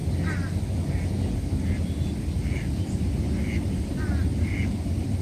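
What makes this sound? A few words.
duck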